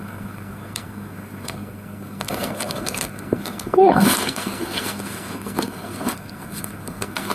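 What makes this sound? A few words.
plastic bag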